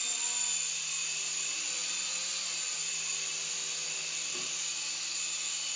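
Small remote-control toy helicopter hovering: the steady high whine of its tiny electric motors and spinning rotors, with a low hum beneath.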